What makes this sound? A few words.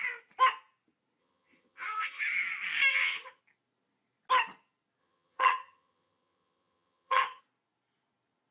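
small dog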